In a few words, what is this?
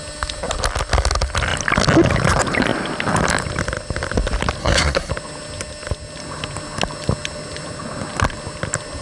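underwater bubbles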